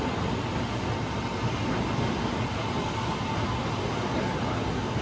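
Ampang line light rail train passing close by on ballasted track, giving a steady running noise from its wheels on the rails. A brief tone sounds right at the start.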